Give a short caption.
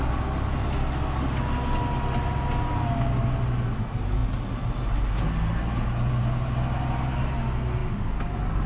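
John Deere 6930 tractor's six-cylinder diesel engine running steadily under load while it pulls a Väderstad Cultus cultivator.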